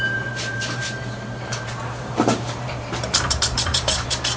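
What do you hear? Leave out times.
Casablanca Lanai ceiling fan motor humming steadily.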